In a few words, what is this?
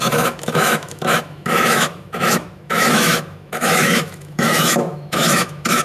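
spoon scraping frost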